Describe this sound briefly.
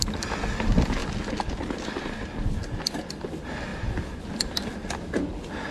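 2023 Trek Roscoe 9 hardtail mountain bike rolling down a dirt trail: tyres rumbling over the ground, with bumps and scattered sharp clicks and rattles from the bike.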